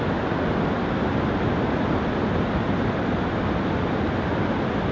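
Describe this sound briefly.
Steady, unbroken rush of Yosemite Falls running heavy with water.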